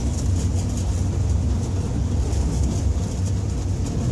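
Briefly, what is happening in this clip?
Cab of a DR class 231 diesel locomotive rolling into a station: a steady low diesel rumble with rail running noise.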